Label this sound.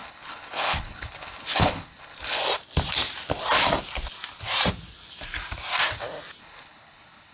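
adhesive foil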